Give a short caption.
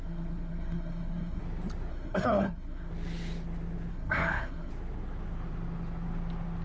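A man reacting to very hot, spicy food.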